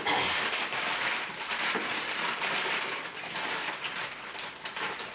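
Crinkling and rustling of a white wrapper being handled and opened, a crackly rustle with a sharp click near the end.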